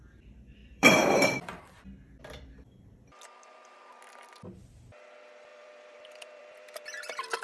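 Glass bottles clinking as they are handled: one sharp ringing clink about a second in, and a quick run of lighter clinks and taps near the end.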